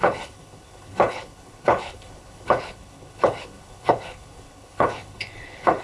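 Kitchen knife slicing a pickled cucumber into strips on a plastic cutting board: eight sharp knocks of the blade meeting the board, a little more than one a second.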